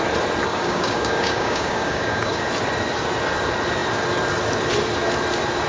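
Steady hum of a parked Seibu electric train, with faint constant whining tones and scattered light clicks.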